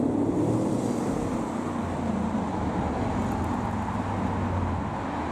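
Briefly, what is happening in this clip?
Busy road traffic: cars and vans driving past, engine and tyre noise.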